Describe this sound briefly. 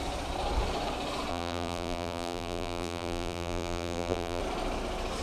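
Petrol scooter engine idling steadily just after starting, left running for a moment to warm up.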